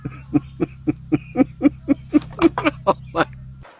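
A quick series of short animal calls, about four a second, growing louder toward the end, over a steady low hum. Both stop abruptly a little before the end.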